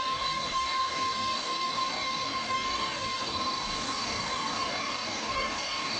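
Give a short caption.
Air France Boeing 747-300's turbofan engines running at low power as the jet moves along the ground: a steady, high-pitched whine over an even rush of jet noise.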